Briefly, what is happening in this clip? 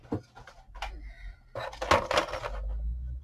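Handling noise on a craft table: a few light taps and clicks as a plastic tool is set down.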